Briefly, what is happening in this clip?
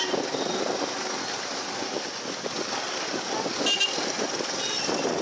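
Busy street traffic heard from a moving vehicle.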